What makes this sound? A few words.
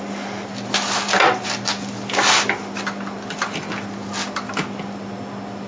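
lathe tool rest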